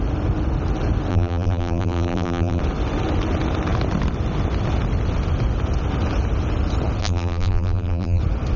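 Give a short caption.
Steady rush of wind over an action camera's microphone, mixed with tyre noise, as a gravel road bike descends at speed.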